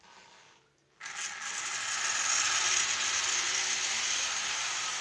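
H0-scale model train running past close by: a steady mechanical whir and rattle of its motor, gears and wheels on the track, which starts suddenly and loudly about a second in.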